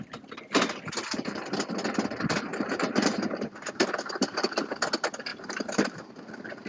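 Close handling noise on a phone microphone: clothing and a fabric bandana rustling and scraping against it in a dense, irregular crackle. The crackle starts about half a second in and eases off near the end.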